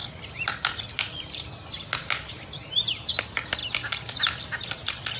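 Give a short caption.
A steady, high-pitched insect trill, crossed by irregular sharp taps of a bearded woodpecker pecking at tree bark, with a few short bird chirps.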